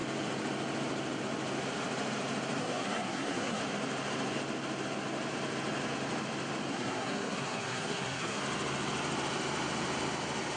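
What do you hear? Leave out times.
Steady engine and rotor noise of a helicopter in flight, heard from inside the cabin.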